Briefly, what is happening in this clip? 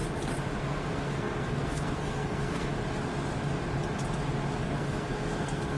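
Steady, loud ventilation drone with a low hum and a fainter higher tone, with no gunshots.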